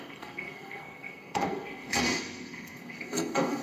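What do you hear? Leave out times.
Stainless-steel parts of an Electra 100 melanger knocking and clanking as the drum and its lever arm are handled and locked in place.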